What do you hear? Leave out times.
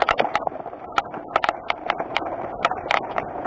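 Mountain bike clattering down a rocky trail: many irregular sharp knocks and clacks of tyres, chain and frame hitting rock over a steady rushing noise.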